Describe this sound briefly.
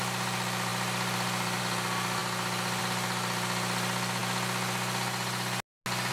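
Detroit Diesel 4-71 two-stroke diesel in a 1952 Unit crawler crane running steadily at raised speed.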